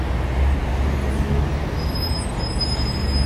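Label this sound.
paving equipment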